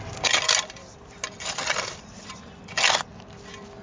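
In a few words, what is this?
hammer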